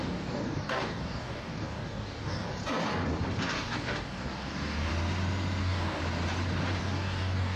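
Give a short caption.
Heavy crane machinery working under load: a low diesel engine hum that drops away and comes back, broken by several loud clanks and scrapes of steel as the crawler crane's tracks tip and slide over the lowboy trailer's deck.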